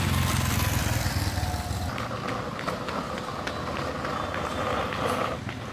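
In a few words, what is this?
vehicle engine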